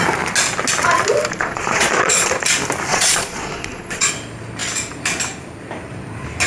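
Potting mix of compost and burnt rice husk poured from a metal bucket into a plastic pot, then pressed down around an orchid by hand: irregular scraping, rustling and knocks of the bucket against the pot, loudest about one and a half seconds in.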